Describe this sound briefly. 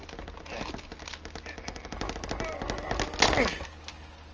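Rapid plastic clicking and rattling as a tie holding a toy blaster in its packaging is yanked and worked at.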